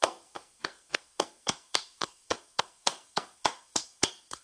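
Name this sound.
hands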